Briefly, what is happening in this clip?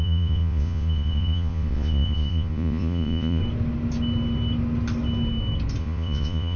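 A backhoe loader's diesel engine running steadily as the machine drives through snow.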